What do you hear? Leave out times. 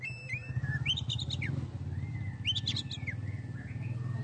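Oriental magpie-robin singing: long, flat held whistles broken by four or five harsh rasping bursts, over a steady low hum.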